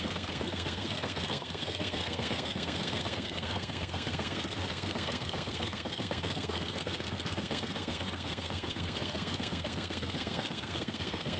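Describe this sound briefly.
Water turbine running under partial admission: a loud, steady noise of rushing water and machinery with a constant low hum, unchanging throughout.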